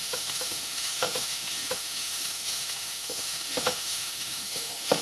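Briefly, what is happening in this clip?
Boiled minced meat and chopped onion sizzling in oil in a non-stick frying pan over medium heat. A wooden spatula stirs it, scraping and tapping the pan at irregular moments.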